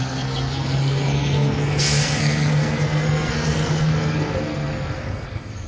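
A vehicle engine running with a steady low hum that swells in loudness and then fades away. A short, loud hiss comes about one and a half seconds in.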